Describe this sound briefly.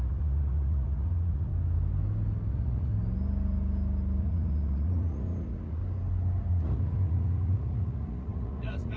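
Supercharged LT5 V8 of a swapped 1993 Chevy pickup, heard from inside the cab, pulling steadily at highway speed.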